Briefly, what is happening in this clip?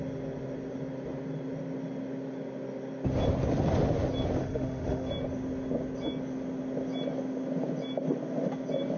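Subaru Sambar kei truck's engine running at a steady idle.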